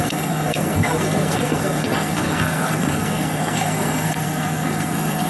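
Scattered light clicks and taps of a phone motherboard and tape being handled, over a steady low hum.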